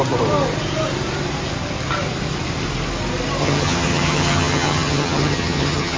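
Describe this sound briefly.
Large coach bus's diesel engine running as the bus creeps through traffic, with low swells in the rumble as it pulls forward.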